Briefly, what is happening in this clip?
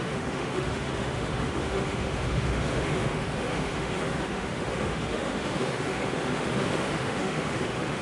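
Rain falling steadily, an even, unbroken wash of noise with no single drops or other events standing out.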